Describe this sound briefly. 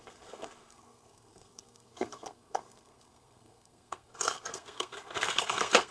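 Kitchenware being handled.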